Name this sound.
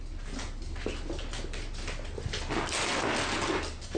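dog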